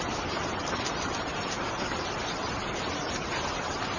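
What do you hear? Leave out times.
Steady rain falling, with individual drops ticking sharply here and there over the even hiss.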